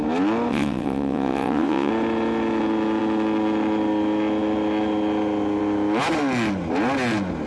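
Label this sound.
motorcycle engine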